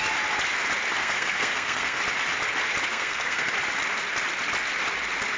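Audience applauding, a dense and steady clapping; a singer's last held note cuts off in the first half-second.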